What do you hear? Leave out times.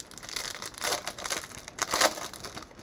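Wrapper of a Bowman baseball card pack being torn open and crinkled by gloved hands.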